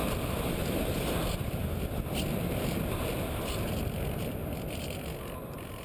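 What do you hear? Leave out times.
Wind rushing over the microphone of a camera mounted on a Radian RC glider in flight.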